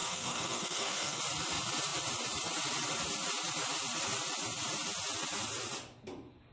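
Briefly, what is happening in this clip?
Millermatic 252 MIG welding arc running steadily as a bead is laid onto a CO2-cylinder bell.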